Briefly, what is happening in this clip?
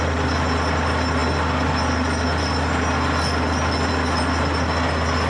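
Borewell drilling rig running under a steady heavy machine drone, with a loud rush of compressed air blowing water out of the bore. This is the sign that the bore has struck a strong flow of water.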